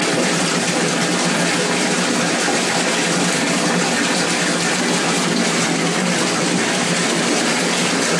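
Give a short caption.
Water running steadily from a tap into a bathtub, a constant rushing splash.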